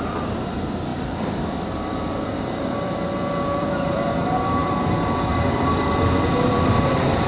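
JR West 223 series electric train pulling away from the platform: a steady motor whine over the rumble of wheels on rail, growing slowly louder as the cars roll past.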